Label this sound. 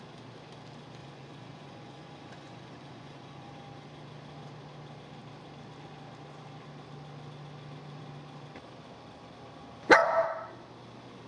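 dog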